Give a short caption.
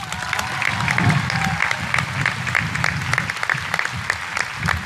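Audience applauding.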